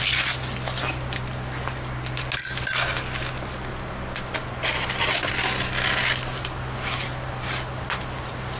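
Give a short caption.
Kitchen knife cutting a pizza in an aluminium foil tray, with scattered light clicks, knocks and scrapes of the blade, the tray and plates.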